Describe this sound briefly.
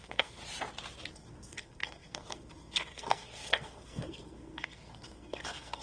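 Pages of a large hardcover picture book being turned by hand: paper rustling and flapping in short, irregular bursts.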